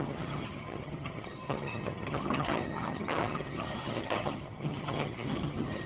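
Cardboard shoebox being handled on a packing bench: irregular knocks, taps and scrapes of cardboard as the box and its lid are opened and worked, over a steady background rumble of warehouse machinery.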